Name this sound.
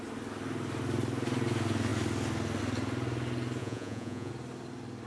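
vehicle engine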